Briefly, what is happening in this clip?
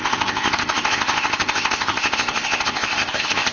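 Märklin 4176/2 Stirling hot-air engine running steadily, a fast, even mechanical clatter from its piston, crank and spinning flywheel as it drives a belt-driven toy reaper.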